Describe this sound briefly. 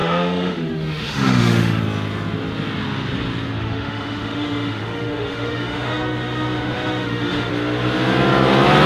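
Ducati Panigale V4 sport bike's V4 engine revving hard through a series of corners. The pitch climbs on each burst of acceleration and drops away on the shifts and roll-offs.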